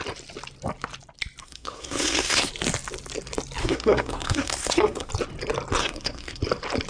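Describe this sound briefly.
Close-miked chewing and biting of a seared tomahawk steak: wet, sticky mouth sounds with crunching.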